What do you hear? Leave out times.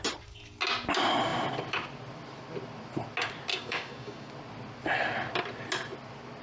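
Hand wrench snugging the bolts on a window regulator assembly: scattered metal clicks and short scrapes in a few brief bursts.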